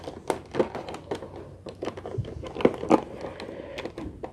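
Clear plastic blister packaging crinkling and clicking under fingers as it is pressed and pried at, a run of irregular light taps and crackles. The plastic cores are being worked out of their tray.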